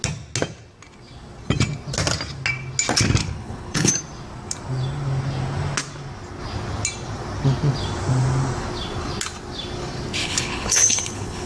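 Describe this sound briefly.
Scattered metal clicks, taps and scrapes of a pick and screwdriver working in the steel hub of a Bridgeport variable-speed pulley disc, prying loose a stuck key and old bushing, over a faint steady hum.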